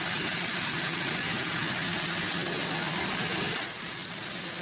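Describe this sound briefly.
Steady sizzling hiss from a hot salt-lined pan over a gas burner as whole fish are laid onto it, with a few short knocks as they are set down.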